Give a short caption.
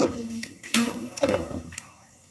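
A silicone spatula stirring and scraping chopped tomato and onion frying in oil in a pot.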